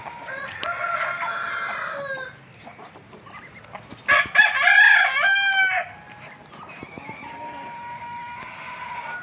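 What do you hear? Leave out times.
Roosters crowing.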